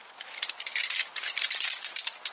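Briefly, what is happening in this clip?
Folding metal camp stand being opened out.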